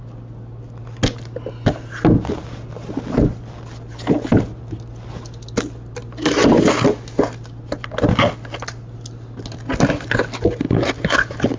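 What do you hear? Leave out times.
Cardboard hobby boxes of trading cards being handled: irregular knocks and taps as the boxes are lifted from a shipping case and set down on a table, with a few brief scraping and rustling sounds of cardboard and wrap sliding.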